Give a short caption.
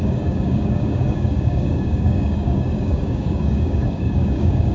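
Propane forge burner running, a steady low rushing noise that does not let up.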